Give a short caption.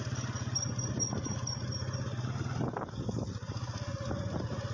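Motorcycle engine running steadily as the bike is ridden, a constant low drone with a fast, even exhaust pulse.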